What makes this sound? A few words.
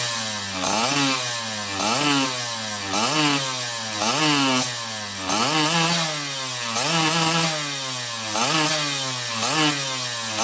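motorcycle engine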